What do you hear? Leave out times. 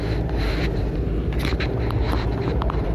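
A bus in motion, heard from inside: a steady deep engine and road rumble with a few light rattles and clicks.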